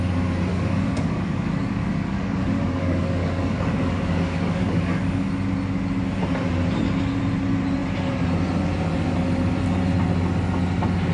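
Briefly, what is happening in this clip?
Komatsu PC200 hydraulic excavator's diesel engine idling steadily.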